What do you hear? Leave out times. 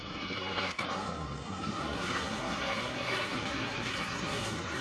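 Boeing 737-800's CFM56-7B turbofan engines on the takeoff roll.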